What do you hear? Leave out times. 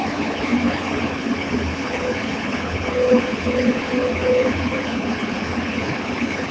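Tata Hitachi EX210LC crawler excavator's diesel engine and hydraulics running with a steady drone as the machine swings and digs a bucket of soil.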